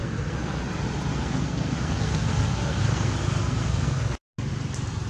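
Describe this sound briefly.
Steady outdoor background noise: a low rumble with a hiss over it, like wind or distant traffic, with no distinct events.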